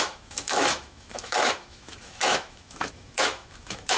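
Paper cards handled close to the microphone: a series of short, crisp crackling rustles, about one every second.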